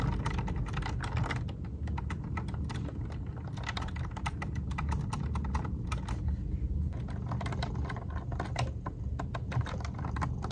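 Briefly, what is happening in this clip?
Domestic cat purring as a steady low rumble, under the clicking of keys typed on a computer keyboard.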